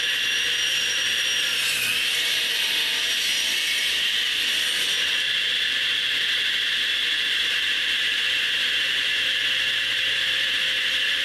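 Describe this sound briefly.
Loud 16-inch DeWalt radial arm saw with an Amana blade running at full speed with a steady high whine.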